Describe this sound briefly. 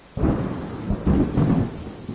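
Steady rain falling.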